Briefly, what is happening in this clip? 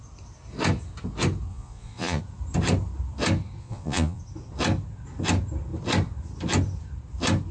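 Aftermarket power door lock actuator clicking as it repeatedly drives the door lock rod, cycling lock and unlock.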